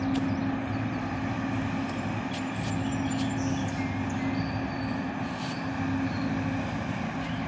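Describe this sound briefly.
A paddlewheel riverboat under way, running upriver against the current: a steady low engine drone with a steady hum held through it.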